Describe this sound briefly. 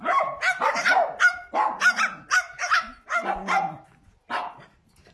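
Cockatoo imitating a dog's bark.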